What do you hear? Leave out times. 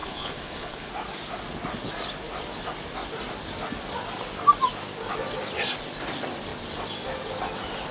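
Steady outdoor hiss with faint scattered ticks.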